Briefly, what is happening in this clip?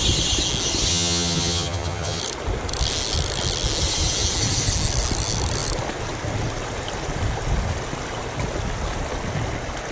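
Fly reel's ratchet drag buzzing as a hooked barbel pulls line off the spool, in three long spells with short breaks between, over a steady low rush of river water.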